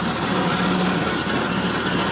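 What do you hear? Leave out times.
Ford 4000 tractor engine running steadily under load while it drags a grader over a gravel road.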